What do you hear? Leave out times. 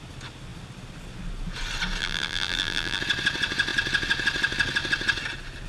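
Husqvarna TE450 single-cylinder four-stroke dirt bike engine running low.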